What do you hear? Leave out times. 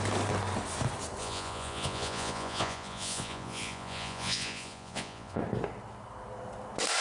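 Handheld heat gun blowing steadily as it heats a vinyl ATV seat cover so the vinyl will stretch.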